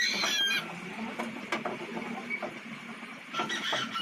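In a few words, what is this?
chicken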